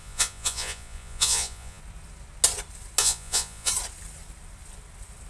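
Metal ladle scraping and clanking against a metal wok as mixed vegetables are stir-fried, about eight quick strokes, mostly in the first half. Faint sizzling of the vegetables frying underneath.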